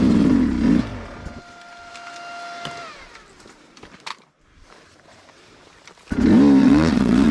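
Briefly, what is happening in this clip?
Dirt bike engine revving up and down as it is ridden over rocky trail, with some clatter.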